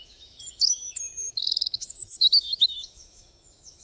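Birdsong: a string of quick high chirps and whistled notes with a rapid trill, thinning out and fading near the end.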